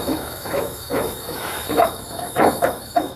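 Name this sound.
crickets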